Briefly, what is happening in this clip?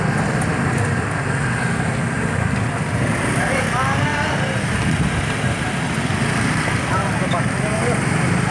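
Street market ambience: a steady low rumble of motorbike traffic passing.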